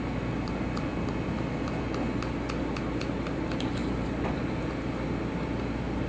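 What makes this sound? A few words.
knife cutting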